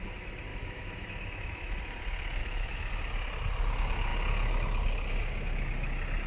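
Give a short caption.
A road vehicle passes.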